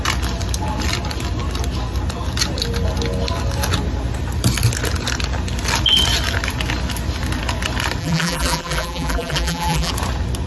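Clear plastic wrapping crinkling and crackling as it is pulled and torn off frozen fish, in scattered small clicks with a sharper crackle about four and a half seconds in and again a little after six.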